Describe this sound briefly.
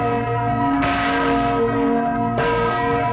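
Several large swinging church bells in a tower ringing together for a funeral, heard close up inside the belfry.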